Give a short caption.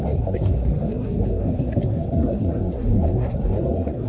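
Underwater ambience heard through a submerged camera: a steady, muffled low wash of water noise with faint scattered ticks and clicks.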